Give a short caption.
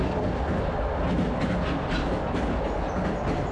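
Trans-Siberian passenger train running, heard from the open gangway between two carriages: a loud, steady rattle and rumble of wheels and couplings with frequent irregular metallic clanks.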